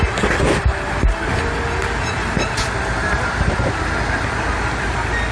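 City street noise: a steady low rumble of traffic, broken by several sharp knocks about a half to one and a half seconds in and a few more later.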